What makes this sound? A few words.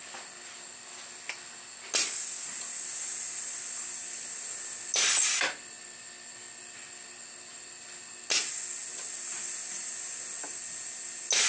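air cylinder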